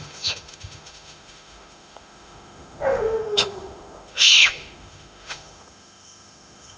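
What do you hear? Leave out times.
Street dogs moving on paving, with faint scuffs and clicks.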